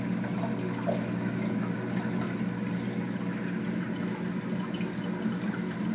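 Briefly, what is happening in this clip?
Reef aquarium water circulating, a steady trickling and splashing with small drips, over a steady low hum.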